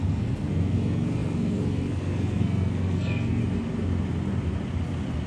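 Steady low outdoor rumble of distant city and sea ambience. A bird gives one short falling chirp about three seconds in.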